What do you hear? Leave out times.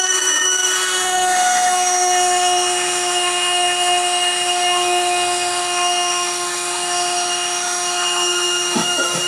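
The electric router spindle of a DIY CNC machine runs at high speed with a steady, high whine, its bit cutting a groove into a glossy panel.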